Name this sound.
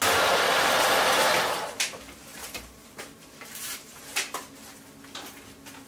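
food processor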